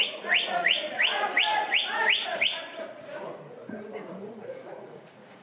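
A quick run of about eight short whistles, each sliding upward in pitch, at roughly three a second. They stop about three seconds in, leaving the murmur of voices in a large hall.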